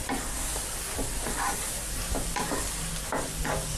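Fish maw and shrimp stir-frying over high heat in a nonstick wok: a steady sizzle, with a wooden spatula scraping and knocking against the pan several times as it tosses the food.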